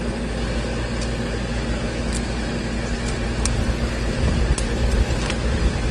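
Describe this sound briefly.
Scissors snipping stems of leafy greens: a few faint, sharp clicks over a steady low hum.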